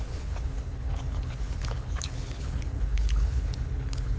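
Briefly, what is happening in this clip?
Close-miked eating of a soft cake: chewing and small mouth and fork clicks scattered through, over a loud, steady low rumble.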